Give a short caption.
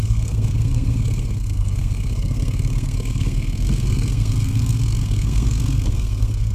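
A Soviet two-stroke motorcycle engine running while riding off-road. The engine note rises and falls with the throttle, with some clattering over the rough track.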